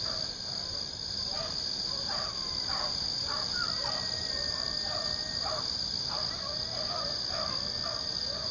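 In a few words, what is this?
hounds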